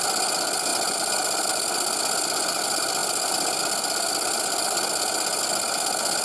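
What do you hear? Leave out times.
Maxitrak Allchin 3/4-inch live-steam model traction engine running steadily on a static run-in, its exhaust beats under the steady roar of its gas burner.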